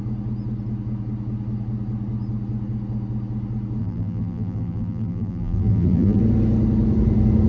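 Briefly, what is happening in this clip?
Car engine running steadily at a low idle.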